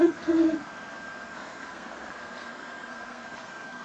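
A person's voice hums two short notes, like "hm-hmm", in the first second. After that there is near silence: room tone with a faint, steady high whine.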